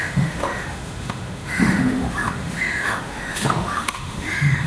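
Crows cawing repeatedly, with a few sharp knocks in between.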